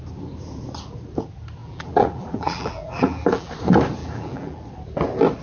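Handling noise: a few soft, short knocks and rubs at irregular spacing, the loudest about three and a half seconds in, after a quiet start.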